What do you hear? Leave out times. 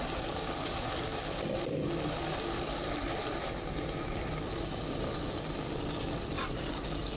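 Pan of collard greens (gomen) and beef simmering and sizzling steadily in its cooking liquid, with a few small pops, as the added water cooks down.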